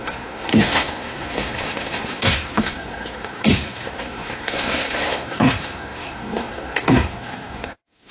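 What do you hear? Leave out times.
Chopping with a hand tool.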